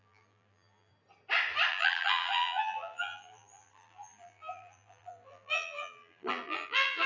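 A dog barking and yelping in high-pitched calls: a sudden long run starting about one and a half seconds in, then more short yaps in the last two seconds.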